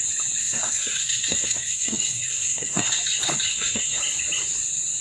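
Steady high-pitched drone of insects, with a few faint scattered ticks.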